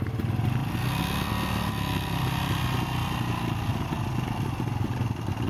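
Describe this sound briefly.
Trail bike's single-cylinder engine running at low revs close by, the revs rising and falling with the throttle.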